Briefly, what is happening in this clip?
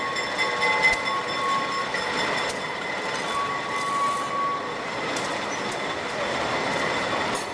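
White Pass narrow-gauge train rolling past, its steel wheels squealing on the curving track in steady high-pitched tones, with scattered clicks from the wheels over the rails.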